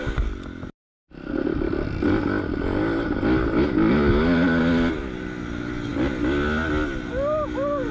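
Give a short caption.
Kawasaki KX250 dirt bike engine revving up and down repeatedly under load on the muddy trail, the pitch swinging with each twist of the throttle.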